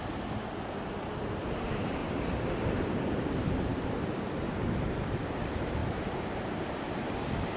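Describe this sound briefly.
Ocean surf breaking and washing up on a sandy beach: a steady rush of noise.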